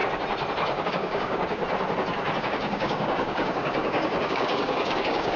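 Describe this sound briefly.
DB class 01.10 three-cylinder steam locomotive 01 1104 working a passenger train, its exhaust and running noise growing steadily louder as it approaches.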